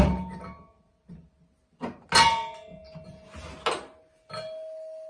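Steel parts of a manual implement lift knocking together during assembly: a few sharp metallic clanks, the loudest about two seconds in, and a last knock near four and a half seconds in that leaves a clear ringing tone fading over about a second and a half.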